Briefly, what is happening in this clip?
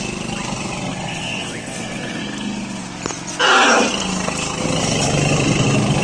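African elephants calling in 'mating pandemonium', the family's excited chorus around a mating pair.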